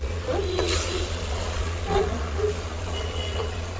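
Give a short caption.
Marinated mutton pieces sizzling as they are added to hot oil in an aluminium pressure cooker, with a spoon scraping them from a metal bowl and several sharp clinks of metal on metal.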